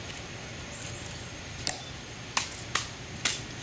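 Rifle inspection: white-gloved hands slapping an M14 rifle as it is snapped from the sentinel's hands and handled, giving about five sharp clacks in the last two seconds.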